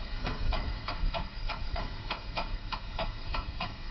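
Clock ticking steadily and faintly, about four ticks a second.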